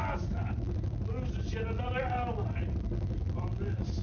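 A voice speaking in short phrases, too muffled or indistinct to make out, over a steady low rumble.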